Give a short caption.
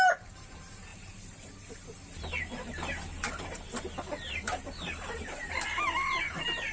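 Rooster crowing.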